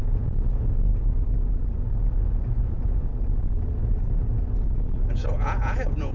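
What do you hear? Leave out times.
Steady low rumble of road and engine noise inside a moving police car's cabin.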